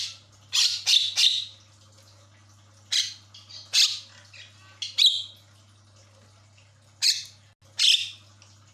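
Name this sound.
myna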